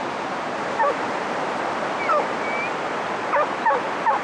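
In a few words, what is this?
dog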